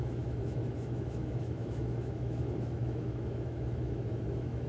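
Kitten purring close up, a steady low rumble, with faint rasping ticks of its tongue licking in the first couple of seconds.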